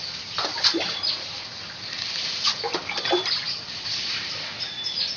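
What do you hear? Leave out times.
Pond fish splashing and gulping at the water surface as they snap up floating feed pellets.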